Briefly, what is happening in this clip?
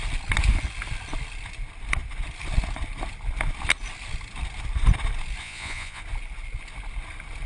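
Mountain bike rattling over a rough, rocky trail: a steady rumble of tyres and frame with frequent sharp knocks and clatters as it hits rocks and roots.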